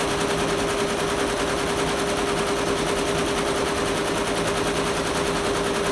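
Commercial multi-needle embroidery machine stitching: a rapid, even clatter of needle strokes over a steady hum.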